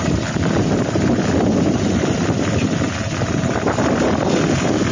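Steady rumble of a moving vehicle, recorded from on board, with wind buffeting the microphone.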